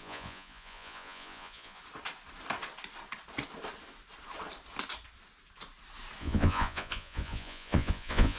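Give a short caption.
Rubber ice cleats with metal studs being stretched and pulled over rubber boots.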